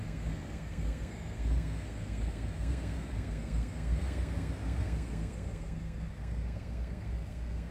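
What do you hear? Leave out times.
Scania R410 tractor unit's six-cylinder diesel engine idling steadily, heard up close.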